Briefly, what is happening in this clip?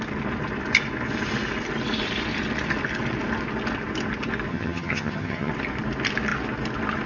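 An egg frying in hot oil in a square frying pan: a steady sizzle full of crackles and pops.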